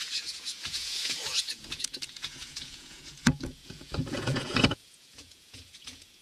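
Rustling of a winter jacket and handling noise from a hand-held camera, with many small clicks and bumps. It is loudest about three to four and a half seconds in, then stops abruptly, leaving only a few faint clicks.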